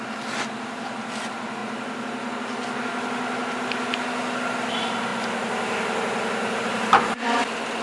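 Maruti Suzuki Alto 800's 800 cc three-cylinder petrol engine idling with a steady hum that grows slightly louder. A sharp knock comes near the end.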